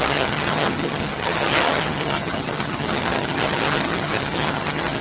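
Steady rushing noise of wind on the microphone and seawater at a boat ramp, with faint voices in the background.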